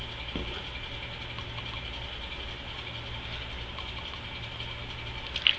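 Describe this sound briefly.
A steady, low mechanical hum with a faint high whine above it.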